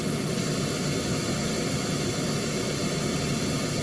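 Pink noise played through a Blue Sky Sat 6.5 studio monitor as a steady, even hiss. This is the speaker with the healthy tweeter, measuring flat at 4 kHz, with no dip.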